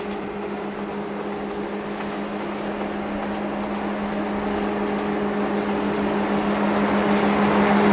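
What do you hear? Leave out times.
Diesel-hauled passenger train running past: a DD51 diesel locomotive's steady engine hum under a rising rumble and rail clatter from its coaches.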